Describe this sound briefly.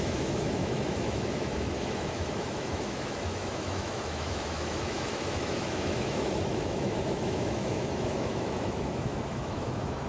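Ocean surf on a sandy beach: waves breaking and washing up the shore in a continuous rush, swelling as bigger waves crash a few times.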